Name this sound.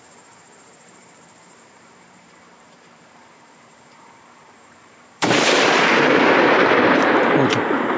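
rifle shot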